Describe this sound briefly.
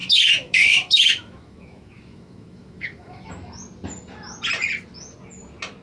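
Caged bimoli, a golden whistler, singing.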